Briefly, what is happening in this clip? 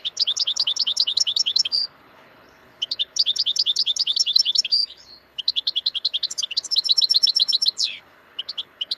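European goldfinch singing.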